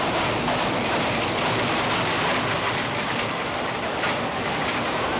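Kiddie train ride in motion: a loud, steady rumble and rattle of the small train running along its track.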